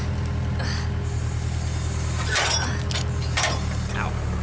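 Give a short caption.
Backhoe's diesel engine idling steadily close by.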